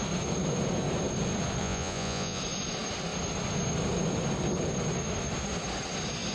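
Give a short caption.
Sandblasting nozzle running continuously against a steel narrowboat hull, stripping old paint and rust: a loud, steady hiss of compressed air and abrasive grit, with a thin high whistle.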